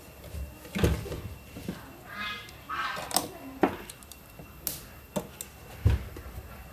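Irregular handling clicks and knocks as a metal-cased inverter is set down on the bench and alligator-clip leads are picked up and clipped onto a battery terminal, with a duller thud about six seconds in.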